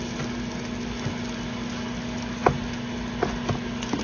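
Rendered beef fat and drippings sizzling in a hot pan after searing, with scattered pops and ticks and a few sharper pops past the middle.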